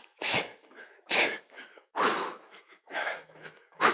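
A person exercising hard, breathing out in short, sharp puffs, five in about four seconds, in time with jumping jacks and jabs.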